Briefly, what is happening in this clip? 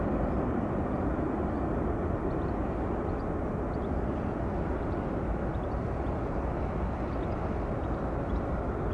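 Airbus A350-900 jetliner on final approach with its gear down, the steady roar of its Rolls-Royce Trent XWB engines at approach power.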